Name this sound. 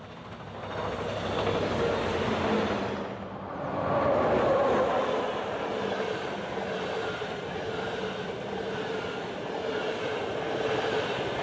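passing train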